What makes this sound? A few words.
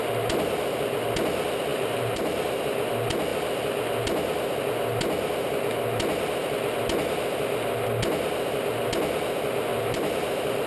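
pistol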